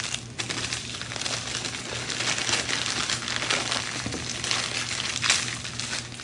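Small plastic bags crinkling and rustling as diamond-painting drills are put back into them and the packets are handled, with small clicks through it. It fades near the end.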